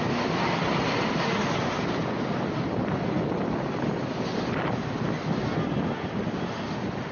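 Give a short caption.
Road traffic and the bus's own engine heard from the open top deck of a double-decker sightseeing bus.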